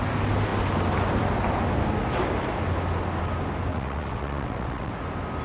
An average hour on a typical day in the Seattle business district. I walked all over downtown listening for interesting acoustic environments. This one offered a tiny patch of greenery (with birds) surrounded by a small courtyard (with pedestrians) and a large angled glass bank building behind, which broke up the reflections from the ever-present traffic.
Major elements:
* Cars, trucks and busses
* Pedestrians
* Police and ambulance sirens
* Birds (seagulls and finches)
* Commercial and private aircraft
Washington, United States of America